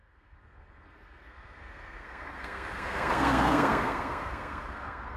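A motor vehicle passing close by. Its noise builds steadily from nothing, peaks about three and a half seconds in with a brief drop in pitch, then fades away.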